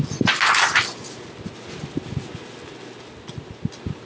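A brief burst of paper rustling about half a second in, then faint scattered taps and clicks from work at a desk.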